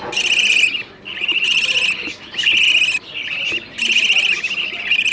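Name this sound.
budgie chick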